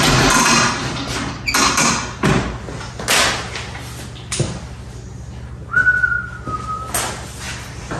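An air hose being handled and dragged across a concrete shop floor: a loud rattling noise that stops about half a second in, then scattered scrapes and knocks. About five and a half seconds in there is a short whistling tone that steps down slightly in pitch.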